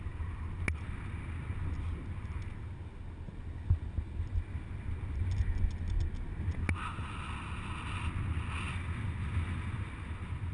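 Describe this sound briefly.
Low, steady rumble of air rushing over a helmet camera's microphone during a base-jump descent.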